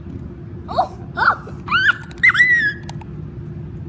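A girl's high-pitched squeaky vocal noises: a few short rising squeals, then a longer, higher squeal held and falling away near the three-second mark.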